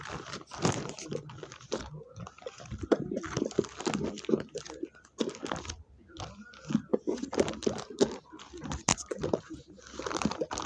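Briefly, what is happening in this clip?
A large dog crunching and chewing hard snacks, in bouts of quick crackly crunches with short pauses between them.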